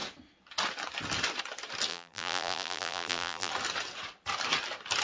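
Wrapping crinkling and rustling as a thrifted item is unwrapped, in three or four stretches with short pauses between.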